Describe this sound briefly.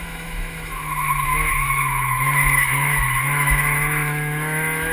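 Mazda MX-5 Miata's four-cylinder engine heard from inside the cabin.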